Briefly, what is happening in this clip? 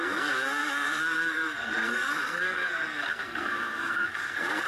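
Single-cylinder two-stroke engine of a 1989 Honda CR250 motocross bike, heard onboard while racing. It revs up and down, its pitch rising and falling repeatedly as the rider accelerates and backs off.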